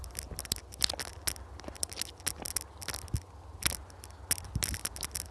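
Irregular clicks and scrapes of footsteps on stony ground, with a metal chain leash rattling, over a low rumble.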